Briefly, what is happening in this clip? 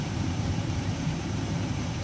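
Waterfall rushing steadily, an even unbroken roar of falling water.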